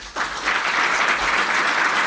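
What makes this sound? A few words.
applause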